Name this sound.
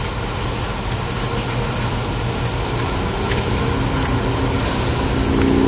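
car engine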